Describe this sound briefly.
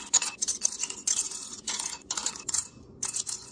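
Plastic Lego minifigures and accessories dropped into a ceramic bowl: a long, dense run of small clicks and clinks as the pieces hit the glazed bowl and each other.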